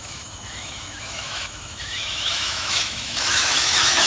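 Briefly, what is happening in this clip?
Radio-controlled off-road car running on a dirt track: a faint motor whine that rises and falls over the hiss of tyres on dirt.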